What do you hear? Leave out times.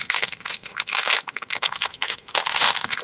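Foil Yu-Gi-Oh booster pack wrapper crinkling in quick, irregular crackles as it is pulled and torn open by hand.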